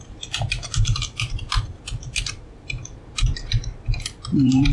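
Computer keyboard typing: irregular keystroke clicks as a line of code is entered.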